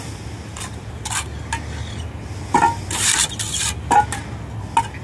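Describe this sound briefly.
Block laying: steel masonry trowels clinking and scraping against concrete blocks and mortar, with irregular sharp taps and knocks as blocks are set and tapped into place.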